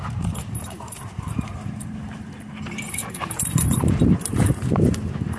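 A dog making low sounds in three short bursts a little past the middle, over a steady low rumble.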